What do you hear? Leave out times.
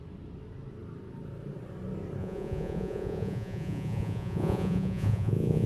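Street traffic.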